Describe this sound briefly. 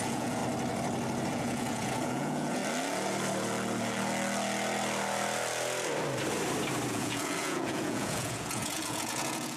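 Engine of a lifted Chevrolet pickup running steadily as it wades through deep water.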